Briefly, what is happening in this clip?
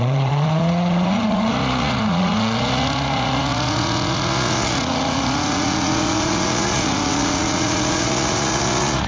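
Corvette V8 exhaust heard close to the quad tailpipes under hard acceleration, the note climbing steeply in pitch through repeated pulls to about 5,000 rpm.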